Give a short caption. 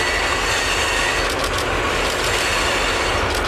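General Electric 80-ton diesel locomotive passing with its train of passenger coaches. The diesel engine drones steadily under the rumble of coach wheels on the rails.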